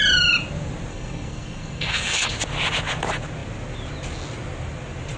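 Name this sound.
parakeet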